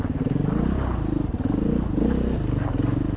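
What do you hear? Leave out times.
KTM EXC enduro motorcycle engine running under load, its pitch rising and falling as the throttle is worked through the bends.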